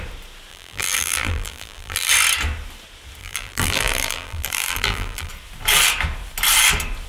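Hand socket ratchet clicking in repeated back-and-forth strokes, about one and a half a second, as it tightens a nut onto a bolt stud. The ratcheting stops a little over a second before the end, followed by a single short knock.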